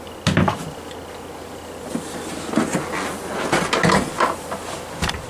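Plastic parts of an evaporative humidifier being handled on a workbench: a few light knocks and clatters, the densest cluster about four seconds in.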